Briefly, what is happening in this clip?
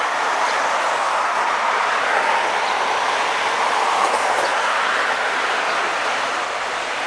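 City road traffic.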